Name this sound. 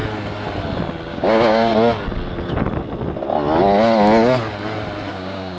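motorcycle engine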